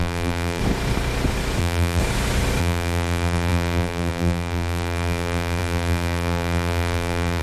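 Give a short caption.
Loncin G420 single-cylinder petrol engine running steadily under load, driving a belt-driven pressure washer pump.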